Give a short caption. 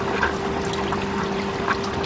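Tamarind juice poured from a steel bowl into a pan of cooking curry, with a few clinks and knocks.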